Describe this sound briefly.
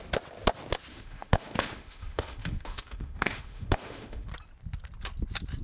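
Rifle fire from a line of several shooters: rapid, irregular shots overlapping one another, including an IWI Tavor bullpup close to the microphone.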